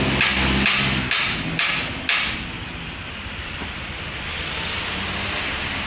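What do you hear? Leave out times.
Roadside traffic noise.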